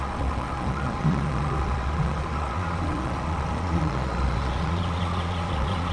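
Steady engine-running sound of a wheel loader, a low hum with a slightly uneven pulse. About four and a half seconds in, a brief run of quick high chirps joins it.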